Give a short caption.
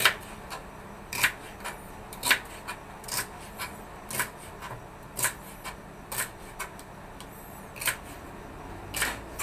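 Kitchen knife chopping celery stalks on a plastic cutting board.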